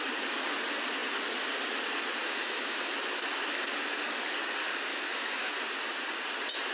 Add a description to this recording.
This soundscape archive is supported by Projeto Café Gato-Mourisco – an eco-activism project host by Associação Embaúba and sponsors by our coffee brand that’s goals offer free biodiversity audiovisual content.